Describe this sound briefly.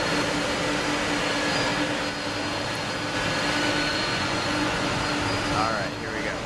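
A Boeing 757 on final approach passes close, its jet engine whine falling in pitch.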